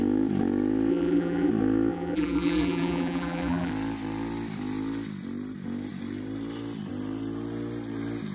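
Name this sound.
go-kart engine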